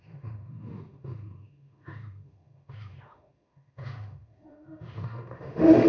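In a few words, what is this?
big cat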